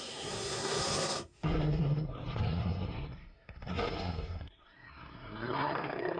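A snake hissing for about a second and a half, then after a sudden cut a lion roaring in loud, deep calls, with a higher drawn-out call near the end.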